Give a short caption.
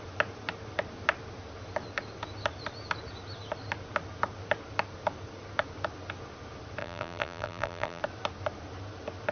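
Male scaly-bellied woodpecker excavating its nest hole in a tree trunk.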